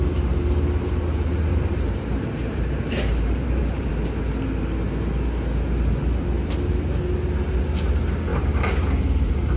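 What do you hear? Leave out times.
Hydraulic crawler excavator's diesel engine running steadily under load while it digs, with a few sharp knocks scattered through.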